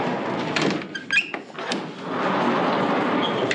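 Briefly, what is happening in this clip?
Wooden stable doors being worked by hand: sharp metal clacks of their slide-bolt latches and knocks of the doors, over a steady rushing noise.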